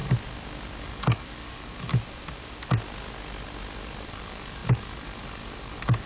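Computer mouse clicking about seven times at irregular intervals, over a steady low electrical hum and hiss in the recording.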